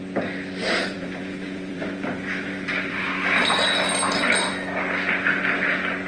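Rustling and scuffing as a person's clothing and body brush close against the microphone of a room camera, with a few light knocks early on, over a steady low hum.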